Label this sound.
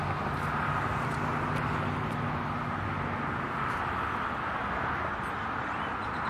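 traffic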